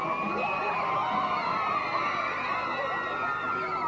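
A crowd of teenagers shouting and cheering a tug-of-war pull, with long high-pitched screams over many overlapping voices.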